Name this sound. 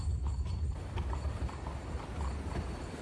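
horse hooves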